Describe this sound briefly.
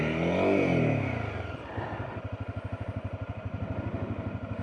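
Honda CRF250 Rally's single-cylinder engine running as the motorcycle rides slowly down a rocky dirt track.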